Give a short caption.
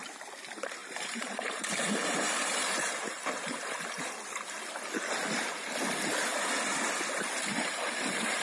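Horses wading and splashing through river water.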